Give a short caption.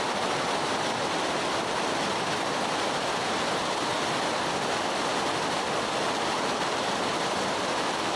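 Mountain stream rapids: water rushing steadily over boulders and small cascades.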